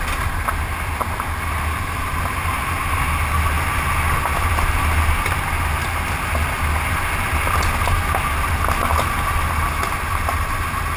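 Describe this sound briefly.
Honda CB500X's parallel-twin engine running steadily while the motorcycle rides a loose gravel road, mixed with tyre and road noise.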